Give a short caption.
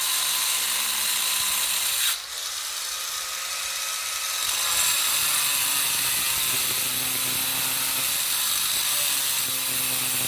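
Handheld angle grinder cutting into a stone slab.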